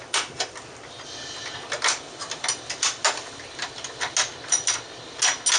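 Scattered sharp clicks and taps of metal and plastic as the handle bolt is worked out of the base of a ProGrade 9100 upright vacuum cleaner with a screwdriver and fingers. The clicks come irregularly, about eight to ten in all.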